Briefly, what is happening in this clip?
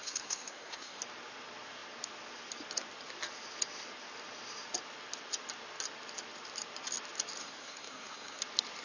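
Irregular small metallic clicks and ticks from a valve spring compressor and valve keepers being worked into a spring retainer on a VR6 cylinder head.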